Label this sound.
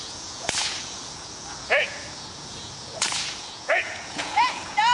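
whip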